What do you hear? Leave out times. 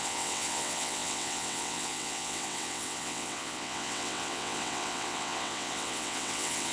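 Large band sawmill running, its blade cutting lengthwise through a huge trembesi (rain tree) log: a loud, steady, hissing saw noise.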